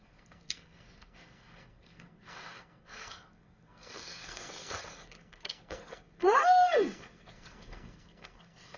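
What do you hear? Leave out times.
Close-miked eating of mala tang: noodles slurped and chewed, with small wet clicks throughout.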